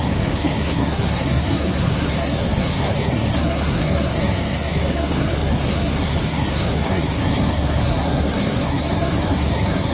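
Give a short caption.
Cessna 172S's four-cylinder Lycoming engine and propeller droning steadily in cruise, heard from inside the cabin.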